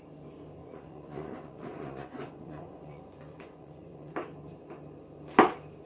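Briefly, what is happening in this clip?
Gym chalk blocks crushed and crumbled by hand in laundry detergent powder: soft irregular crunches and scrapes.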